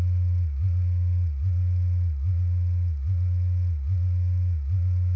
FX Vibration Tool LR
A very powerful vibration tool is recorded here.
Effects, Free, Recording, Vibrator